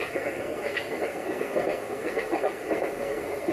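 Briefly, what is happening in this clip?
Train running past, its wheels clicking over the rail joints in an uneven series of clicks over a steady rumble.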